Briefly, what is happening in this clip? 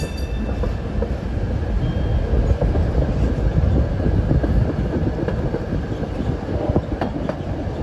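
Heritage streetcar running along street rails, heard from aboard.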